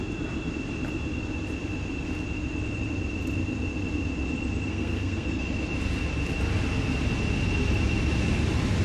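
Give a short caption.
Norfolk Southern freight train with several diesel-electric locomotives approaching and passing close by. The low engine rumble grows steadily louder as the locomotives draw near.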